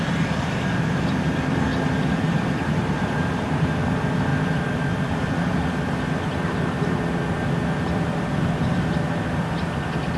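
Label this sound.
jet engine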